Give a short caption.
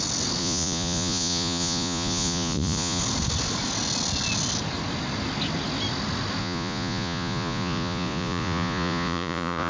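Outdoor ambience: a steady low rumble.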